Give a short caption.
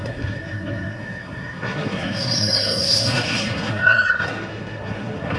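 A single-truck electric tram rolling along the track, its wheels clicking over rail joints.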